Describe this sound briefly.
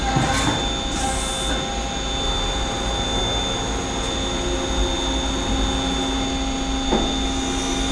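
Doosan Puma 300C CNC lathe running a program: a steady machine hum as the turret travels and the 12-inch hydraulic chuck spins on the spindle.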